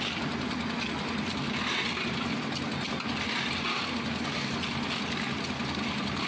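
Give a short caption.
Concrete mixer machine's engine running steadily, a constant low drone.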